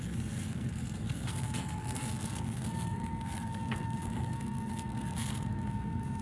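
Steady low rumble of a vehicle in motion, with a thin, steady high whine that comes in about one and a half seconds in and holds.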